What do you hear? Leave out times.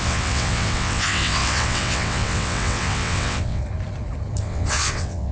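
Hot frying oil sizzling in a skillet as fried strips are lifted out with a spoon.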